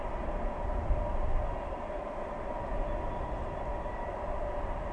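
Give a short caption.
LKAB IORE twin-section electric locomotive (Bombardier TRAXX) hauling a long train of iron-ore wagons past: a steady low rumble with a steady whine on top.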